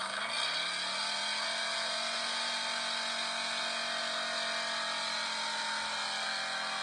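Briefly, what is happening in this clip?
An engine revving up.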